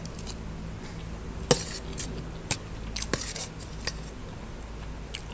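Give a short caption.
Metal spoon clinking and scraping against a steel plate with scattered sharp taps, and quiet chewing.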